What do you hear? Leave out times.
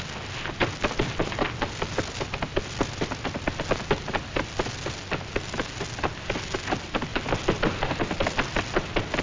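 Horses galloping.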